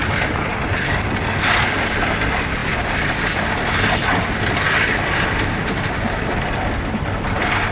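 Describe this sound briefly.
Heavy thunderstorm rain heard through window glass.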